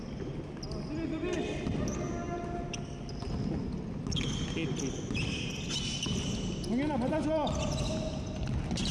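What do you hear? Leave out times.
Basketball being dribbled on a hardwood gym floor during a game, with repeated sharp bounces, sneakers squeaking and players shouting to each other now and then, in a large reverberant gym.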